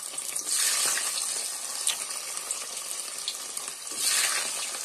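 Paneer cubes frying in hot mustard oil: a steady sizzle that swells louder about a second in and again near the end.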